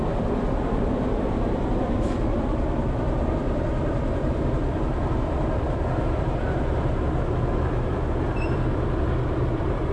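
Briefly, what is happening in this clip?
D9E-class diesel-electric locomotive's engine running at a steady, loud drone, with a few faint clicks.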